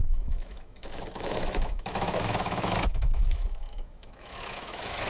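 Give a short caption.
Knitting machine carriage pushed across the needle bed and back, two long rattling passes with a heavier thud where each ends, knitting one circular row with the ribber attached.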